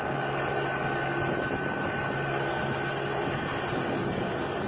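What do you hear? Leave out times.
Helicopter rotor and turbine engine running, a loud steady drone with a fast rotor chop.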